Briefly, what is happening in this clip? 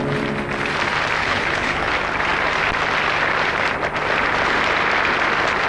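Audience applauding, a steady wash of clapping.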